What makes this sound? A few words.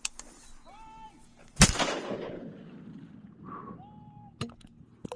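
shotgun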